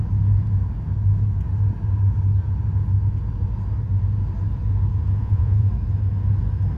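Cabin noise of a Boeing 737-800 on final approach, heard from a window seat over the wing. The CFM56-7B turbofan engines and the airflow make a steady low rumble with a faint, steady high tone running through it.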